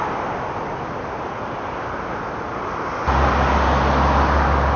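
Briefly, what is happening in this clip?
Outdoor road traffic noise.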